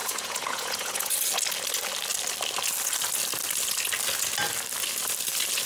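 Two eggs frying in hot oil in a nonstick wok, sizzling, while a wooden spatula stirs and scrambles them with scattered clicks and scrapes. The sizzle grows louder about a second in.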